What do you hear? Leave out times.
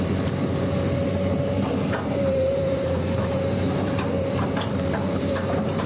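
Huina 1594 RC hydraulic excavator running: a steady whine from its hydraulic pump, with scattered clicks and scrapes as its metal tracks and bucket work in sand.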